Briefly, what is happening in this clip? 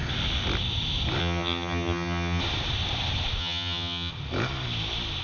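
Motocross bike engine revving up and dropping back again and again as it is ridden hard round the track, over a heavy low rumble.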